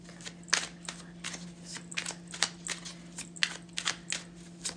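Tarot cards being shuffled by hand: an irregular run of sharp card slaps and flicks, a few a second, over a faint steady hum.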